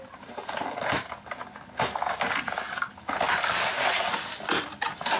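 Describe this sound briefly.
Cardboard box opened by hand, its flaps pulled open and the inner cardboard packing slid out. It rustles and scrapes, with several sharp snaps along the way.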